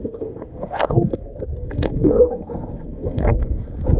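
Muffled underwater sound picked up by a camera held beneath the sea surface: low rumbling and gurgling water with scattered sharp clicks and knocks.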